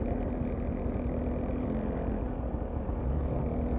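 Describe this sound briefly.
Arctic Cat Blast snowmobile's single-cylinder two-stroke engine running steadily while the sled is ridden along the trail, heard from on board.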